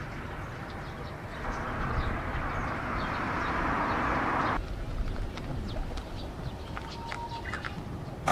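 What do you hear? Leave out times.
Birds chirping in short, scattered high calls.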